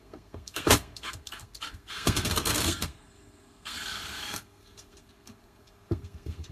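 Cordless drill backing out Phillips-head screws from the bed-end safety wall: a short loud rattling run about two seconds in, then a steadier whirring run about a second later, with knocks and clicks of the tool against the panel before and after.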